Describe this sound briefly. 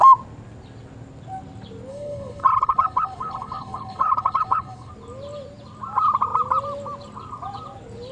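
Zebra dove (perkutut) cooing in short staccato phrases. The phrases are quieter through the first two-thirds, with some fainter, lower gliding notes among them.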